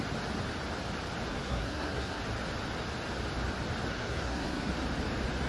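Steady rush of flowing stream water, an even noise with no calls or knocks in it.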